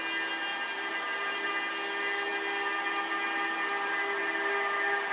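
Electric locomotive moving off slowly, its electrical equipment giving a steady whine of several tones over a hiss, growing slightly louder toward the end.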